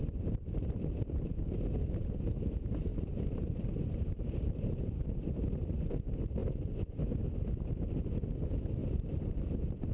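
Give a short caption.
Honda Gold Wing motorcycle riding at a steady cruising speed: a steady low rush of wind on the bike-mounted camera's microphone, with engine and road noise underneath and no sudden events.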